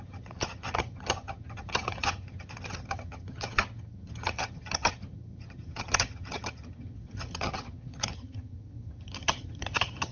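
A chinchilla biting and chewing a loquat leaf: quick, irregular crisp crunches, several a second, with a short lull near the end.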